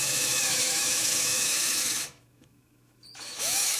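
Electric drill boring a dowel hole into the end grain of a narrow wooden slat. It runs steadily for about two seconds and stops, then gives one short burst of about a second near the end, the motor speeding up and winding down.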